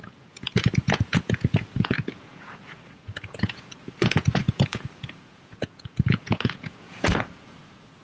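Irregular clusters of small clicks, taps and knocks from hands handling the recording device, with one louder knock near the end.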